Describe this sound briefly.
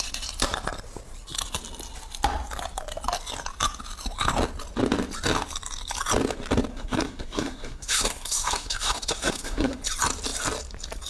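A person biting into and chewing a slab of hard ice, an unbroken run of sharp crunches and cracks as the ice breaks between the teeth.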